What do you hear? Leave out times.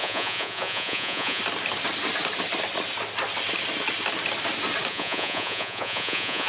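Automatic switch assembly machine running.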